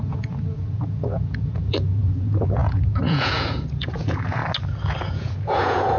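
A person breathing hard, with two loud breaths about two seconds apart, over scattered small clicks and a low steady rumble.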